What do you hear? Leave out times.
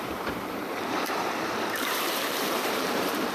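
Small harbour waves washing and splashing against a rock ledge, with wind on the microphone and a few brief handling clicks.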